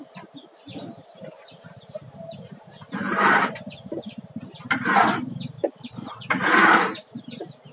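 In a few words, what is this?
swishing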